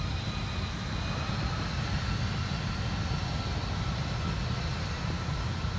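Turbofan engines of a United Express Embraer regional jet at taxi power: a steady low rumble with a faint, high, steady whine of several held tones over it.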